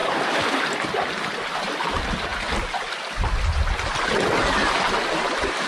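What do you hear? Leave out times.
Sea water lapping and sloshing around a small outrigger canoe.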